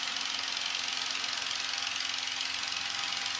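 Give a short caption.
A balloon inflator fan's petrol engine running steadily: a constant loud rushing roar with a low steady hum underneath.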